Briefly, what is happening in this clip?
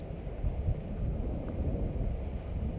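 Steady wind buffeting the action camera's microphone from the airflow of a tandem paraglider in flight, mostly low in pitch.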